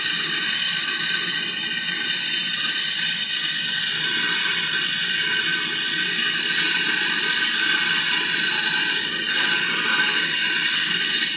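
Handheld gas-cartridge torch burning with a steady hiss while its flame heats a refrigerator's copper service-valve tube for soldering.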